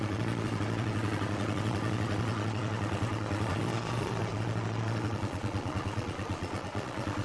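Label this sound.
motorcycle engine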